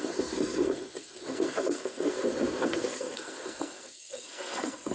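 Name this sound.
knocking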